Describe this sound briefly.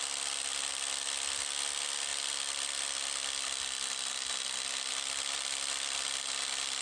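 Bosch UniversalHammer 18V cordless SDS-plus rotary hammer drilling into the ground. It starts in a few short bursts.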